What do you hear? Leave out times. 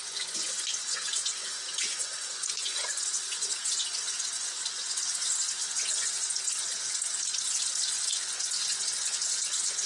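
Tap water running into a sink and splashing over a banknote held in the stream.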